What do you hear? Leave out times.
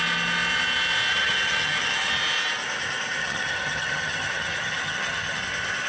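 Long rake of model hopper wagons rolling past on model railway track, a steady rolling rattle of small wheels on the rails.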